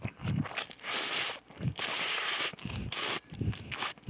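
A person slurping cold spicy mixed noodles (bibim-myeon) in several long, loud slurps about a second apart, with wet chewing and smacking between them.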